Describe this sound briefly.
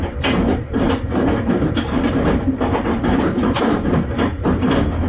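Maytag washing machine running.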